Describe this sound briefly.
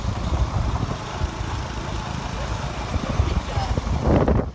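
Voices murmuring in a station hall.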